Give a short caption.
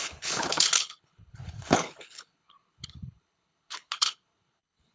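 Packaging of a boxed tripod being opened and handled: rustling and tearing in two long stretches.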